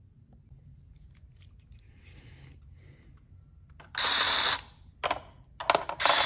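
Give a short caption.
Clicks, taps and rustles of the plastic parts of a Toyota Prius tail light assembly being handled and fitted back together.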